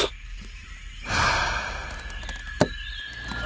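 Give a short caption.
Two-way radio static.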